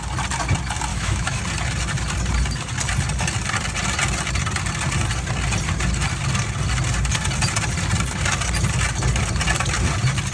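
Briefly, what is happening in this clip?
Mule-drawn wagon rolling up a gravel road: a steady rumble and crunch of the wheels on gravel, with the harness trace chains rattling.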